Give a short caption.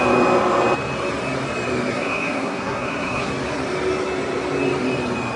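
Hoover WindTunnel bagless upright vacuum running on carpet: a steady motor whine with a high tone, swelling and easing as it is pushed back and forth.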